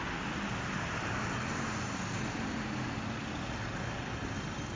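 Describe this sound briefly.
Road traffic noise on a town street.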